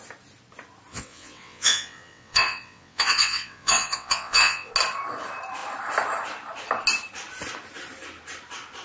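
A steel spoon clinking against a glass bowl of shredded papaya salad: a run of sharp, ringing clinks from about one and a half to seven and a half seconds in, with a soft rustle of the salad being stirred between them.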